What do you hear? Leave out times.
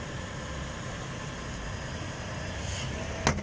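A two-tonne SUV's engine running at idle as the car creeps forward.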